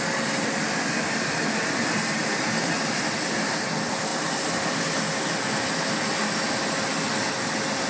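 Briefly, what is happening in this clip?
Techserv Blue Marlin CNC plasma cutter cutting metal plate: the plasma arc's loud, steady hiss, with a faint steady whine running through it.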